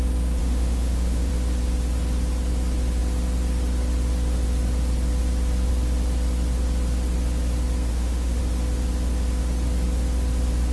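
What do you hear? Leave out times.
Loud, steady electrical buzz: a low hum with higher overtones over a bed of hiss. It is unwanted noise on the soundtrack of a silent 8mm film transfer, and it does not change at all.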